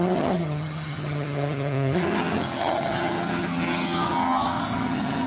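Modified cars, a Mk6 Volkswagen Golf GTI first, accelerating away one after another, their exhaust notes rising with the revs. The note drops sharply about one and a half seconds in and then climbs again, over the hiss of tyres on a wet road.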